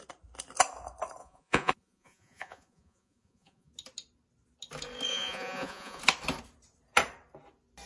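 Ice ball clinking against a ribbed glass tumbler, then the lid of a Nespresso Vertuo capsule machine being opened and snapped shut with a few sharp plastic clicks. About seven and a half seconds in, the machine starts up with a steady, even hum as it begins brewing.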